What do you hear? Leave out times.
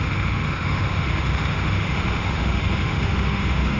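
Can-Am Maverick side-by-side's V-twin engine running at low speed as it rolls slowly.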